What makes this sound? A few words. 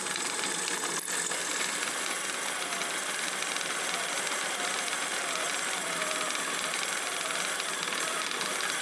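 drill press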